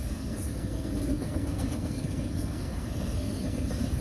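CSX double-stack intermodal train's loaded well cars rolling steadily past, a loud, continuous rumble of steel wheels on the rails.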